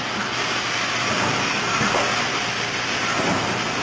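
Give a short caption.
Automated robotic packing line running: a steady machinery din with hissing, and a few faint knocks, while cartons are conveyed and bottles are picked and placed.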